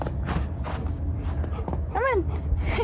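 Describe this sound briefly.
Golden retriever whining.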